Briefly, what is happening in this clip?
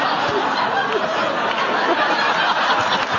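Studio audience laughing, a dense crowd of laughter with individual laughs and chuckles rising out of it.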